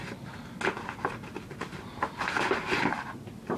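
A USPS Priority Mail envelope being opened by hand: the paper crackling and rustling with scattered sharp clicks, and a louder stretch of tearing about two and a half seconds in.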